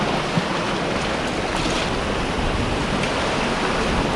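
Ocean surf washing against a lava-rock shoreline: a steady rushing noise.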